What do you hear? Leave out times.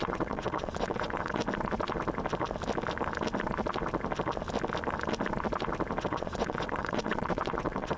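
Water boiling, bubbling steadily and evenly without pause, as when eggs are hard-boiled.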